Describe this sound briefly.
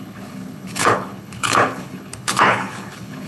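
Kitchen knife cutting an onion on a wooden cutting board.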